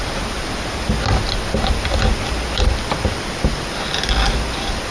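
Light, irregular clicks and taps of a blade cutting away the fin and rib bones of a filleted tilefish, the sharpest a little over a second in and near three seconds.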